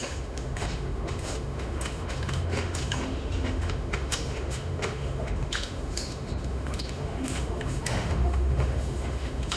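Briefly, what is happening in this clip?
Close-up eating sounds: chopsticks clicking irregularly against a ceramic bowl, with chewing and slurping of squid and rice noodles.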